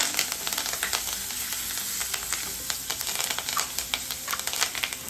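Curry leaves and cumin seeds sizzling and crackling in hot ghee as a tempering (tadka) fries in a kadhai, stirred with a spatula. The crackling thins a little near the end.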